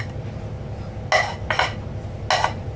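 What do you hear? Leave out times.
A spatula knocking and scraping against a glass mixing bowl: about ten sharp, irregular clinks with a brief ring, as the last of a thick cake batter is knocked out into a loaf tin.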